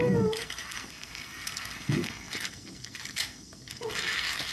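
A voice humming one held note that stops about half a second in, followed by scattered clicks, a short knock and faint rustling.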